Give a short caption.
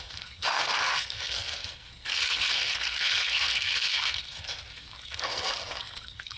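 Blood clams being washed in a woven basket dipped in water: water sloshing and the shells rattling and grinding against each other in repeated rubbing and swishing strokes.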